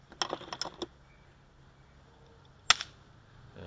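A few light clicks, then one sharp snap about three seconds in: a spark from shorting across a 330 V capacitor charged for five seconds by pulses from resonant coils.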